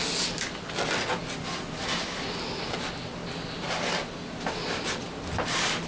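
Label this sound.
bread handling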